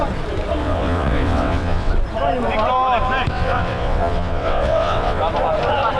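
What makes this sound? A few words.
shouting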